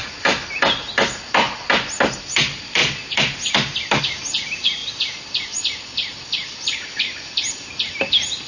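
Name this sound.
hammering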